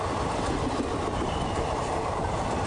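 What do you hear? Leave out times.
Passenger express train hauled by a WAP-4 electric locomotive passing close at speed without stopping. Its coaches go by in a steady, loud rush, with the wheels clattering over the rail joints.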